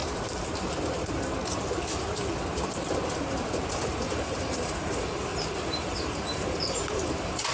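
Pigeons cooing in low, wavering calls, with scattered light ticks throughout. A small bird gives a few short high chirps about five and a half seconds in, and a sharp click comes near the end.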